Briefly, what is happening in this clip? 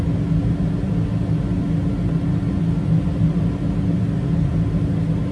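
A steady low mechanical hum with a whir, unchanging throughout: some machine running continuously.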